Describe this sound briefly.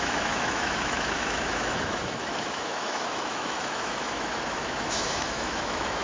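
Steady rumble of motor vehicles running.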